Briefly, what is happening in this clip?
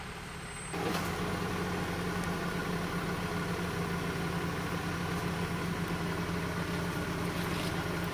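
Tow truck's engine idling steadily under a hiss of rain on wet pavement.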